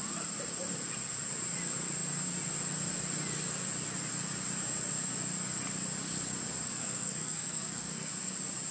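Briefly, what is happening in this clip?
Insects droning at one steady high pitch over a faint outdoor hiss.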